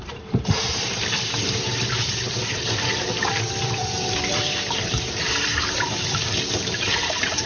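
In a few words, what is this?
tap water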